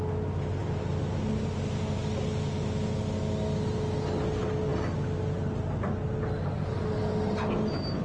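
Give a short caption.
Amphibious excavator's diesel engine running steadily under load, with a whine that shifts slightly in pitch as the hydraulics work and a few sharp clanks from the arm and bucket.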